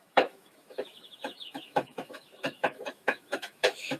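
Kitchen knife chopping vegetables and herbs finely on a cutting board, a quick run of knocks about three to four a second. A brief high, rapid twittering sounds about a second in.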